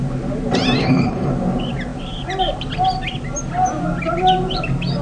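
Caged nightingale singing a varied phrase of quick high chirps and whistles, opening with a dense burst of rising notes about half a second in, with lower, fuller whistled notes in the middle.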